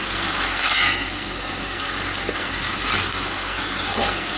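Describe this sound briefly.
Vegetable noodles being stirred and tossed in a hot metal kadai, with a steady low sizzle and a few louder strokes of the utensil against the pan.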